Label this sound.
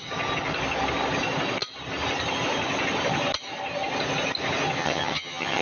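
machinery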